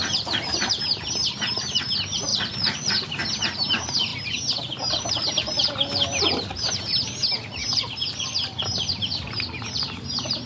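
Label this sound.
duckling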